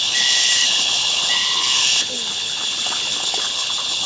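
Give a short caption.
A loud, high-pitched insect chorus buzzing in dense forest.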